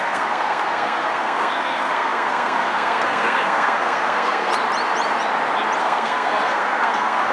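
Steady outdoor background hiss, with a run of short, high, rising bird chirps through the middle.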